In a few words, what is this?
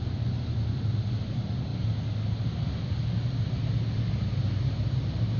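jet ski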